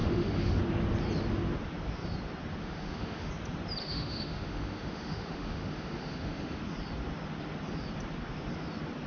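Small birds chirping, with short downward-sliding calls repeating every second or so and a quick cluster of several calls about three and a half seconds in, over a steady outdoor hiss. A low steady hum is louder at the start and cuts off about one and a half seconds in.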